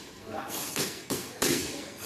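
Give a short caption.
Boxing gloves landing on a heavy punching bag in quick, irregular combinations.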